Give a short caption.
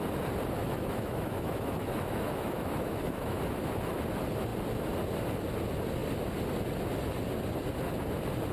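Steady, loud rush of wind and road noise at speed, mixed with the 2004 Mini Cooper S's supercharged four-cylinder engine.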